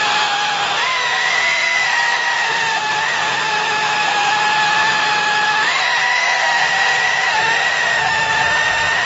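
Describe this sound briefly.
Husqvarna T535i battery chainsaw with an Oregon Advance Cut chain cutting through a log, a steady high whine that wavers slightly in pitch as the chain works in the wood.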